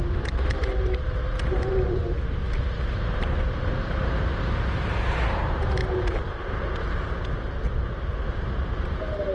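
Riding an electric scooter: heavy wind rumble on the microphone and road noise, with the motor's whine as thin tones that hold and slide up and down in pitch. Scattered light clicks and rattles are heard throughout.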